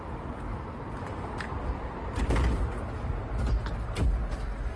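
Knocks and clatters of a heavy entrance door being pushed open, loudest about two and a half seconds in and again near four seconds, over a steady low street rumble.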